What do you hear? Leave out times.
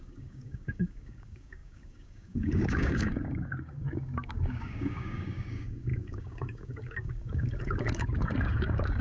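Underwater water noise around a diver's camera, gurgling and rushing, swelling and fading in long stretches with quieter gaps.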